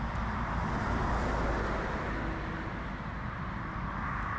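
Steady rush of traffic on a busy road, cars passing, swelling a little louder about a second in.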